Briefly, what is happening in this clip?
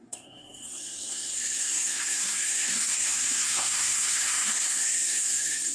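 Pieces of boiled pork belly sizzling as they go into hot cooking oil.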